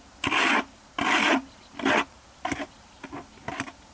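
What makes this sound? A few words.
scraping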